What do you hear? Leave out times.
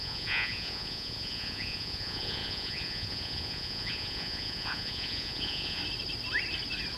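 Small birds chirping over a steady high-pitched insect drone.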